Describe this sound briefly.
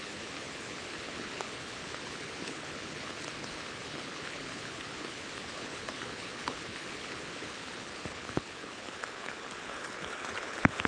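Steady patter of rain.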